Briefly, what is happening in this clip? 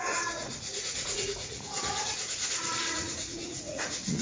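Felt-tip marker pen scratching faintly over paper in quick back-and-forth strokes as an area of a drawing is coloured in.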